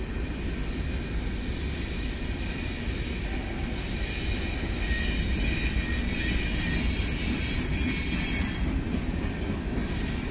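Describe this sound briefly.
Norfolk Southern freight train's tank cars and hopper cars rolling past with a steady low rumble.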